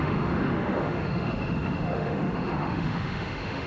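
Jet noise of an F-15 fighter flying with both engines in afterburner: a steady, loud rushing sound that eases slightly toward the end.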